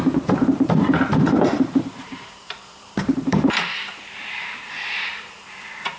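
Cast-iron end cap of an old three-phase electric motor being seated against the motor housing: a run of rapid metal knocks and rattles, a second shorter burst, then a softer scraping as a screw is fed into the end cap.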